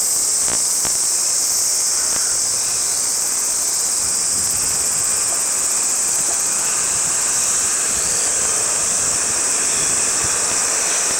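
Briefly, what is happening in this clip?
Cicadas droning in a steady, high-pitched hiss.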